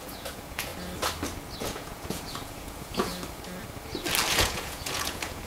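A quiet room with faint rustles and light knocks as a person moves into place and sits down in a chair, with a louder rustle about four seconds in.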